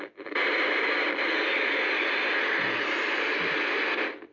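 A Conairphone TCR200 clock radio's speaker hissing with steady radio static at maximum volume as the set powers up, after a few clicks of the power cable being plugged in. The hiss cuts off suddenly about four seconds in.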